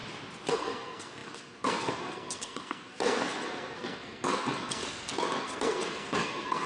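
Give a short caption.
Tennis balls struck by racquets and bouncing on a hard indoor court during a serve and rally.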